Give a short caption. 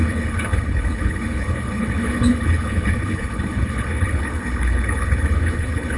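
1988 Jeep Wrangler YJ crawling slowly over a rocky trail, its engine a steady low rumble, with occasional knocks as it goes over the rocks.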